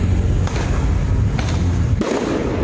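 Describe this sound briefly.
Aerial fireworks launched and bursting overhead: several sharp bangs and cracks at irregular intervals, over a steady low rumble.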